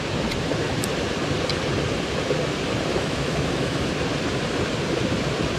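Steady rushing of a mountain stream's water, with a few faint clicks in the first two seconds.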